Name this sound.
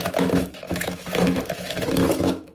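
phones clattering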